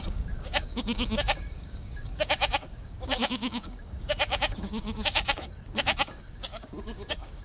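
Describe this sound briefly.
A herd of goats bleating, many separate wavering, quavering calls one after another.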